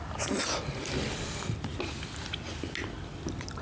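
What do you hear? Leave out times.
Chewing and mouth sounds of two people eating wheat dhido, curry, greens and fried chicken, with many small sharp clicks and a few louder smacks.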